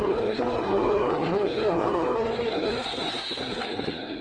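Hurricane wind and driving rain buffeting a trail camera's microphone: a loud, steady rushing noise.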